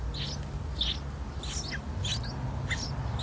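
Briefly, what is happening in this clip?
Yellow-vented bulbul nestlings begging at the nest while being fed.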